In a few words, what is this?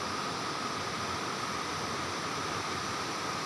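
rushing water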